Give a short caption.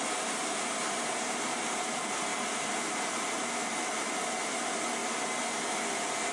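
Vacuum cleaner running steadily: an even, unbroken rushing hiss, with a faint steady whine underneath.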